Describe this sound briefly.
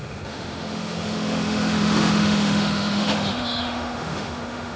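A motor vehicle passing.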